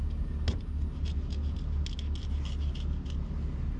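A fillet knife cutting and scraping along a hardhead catfish on a plastic cutting board: one sharp click, then a run of short scrapes over about two seconds. Under it runs a steady low rumble.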